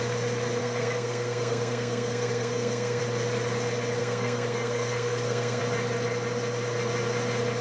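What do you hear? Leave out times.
Gear-head Clausing metal lathe running steadily while threading passes are taken on the work, giving a constant machine hum with a steady whine.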